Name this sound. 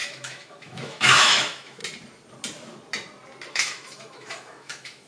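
plastic wrapper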